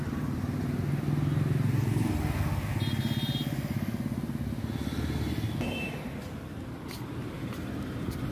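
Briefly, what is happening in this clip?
Busy road traffic.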